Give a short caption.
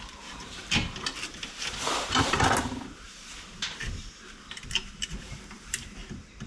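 Hands working on a wall socket outlet: irregular clicks, knocks and rubbing of plastic and metal parts.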